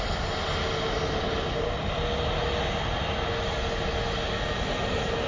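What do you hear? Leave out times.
Jet engines of airliners taxiing at idle thrust.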